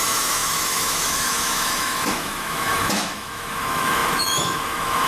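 Steady machinery noise of a marble-slab processing line, a loud hiss with a held tone in it. Two sharp knocks come a little under a second apart about halfway through, and the noise dips briefly after the second.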